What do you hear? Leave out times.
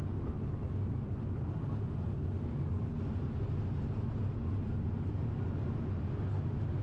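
Casey Jr. Circus Train rolling along its track, heard from aboard a passenger car as a steady low rumble.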